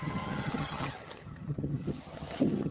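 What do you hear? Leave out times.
An LGB garden-railway locomotive's electric motor and gears whining, the pitch rising and falling.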